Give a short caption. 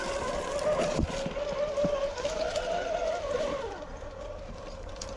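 Traxxas TRX4 Sport RC crawler's Fusion SE 1800KV brushless motor and geared drivetrain whining steadily as the truck crawls over rock.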